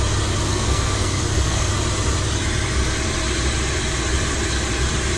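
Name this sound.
heat gun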